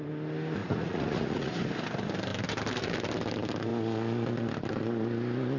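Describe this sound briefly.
Rally car engines at hard throttle on a tarmac stage, revving high with quick lifts and gear changes that make the pitch swoop up and down again and again.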